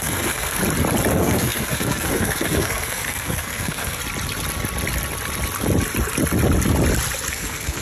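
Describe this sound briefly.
Rain runoff rushing and splashing over rocks, a steady hiss of flowing water that changes abruptly a few times. A few low gusts of wind buffet the microphone.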